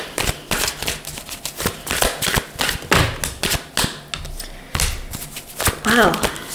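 A deck of tarot cards being shuffled by hand: a quick, irregular run of card clicks and slaps.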